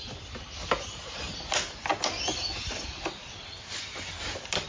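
Plastic clips on the air intake ducting and air box being undone by hand: about half a dozen sharp clicks and snaps at uneven intervals, the loudest about one and a half seconds in.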